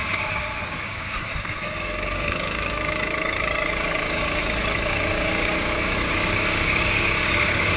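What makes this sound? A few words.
go-kart engine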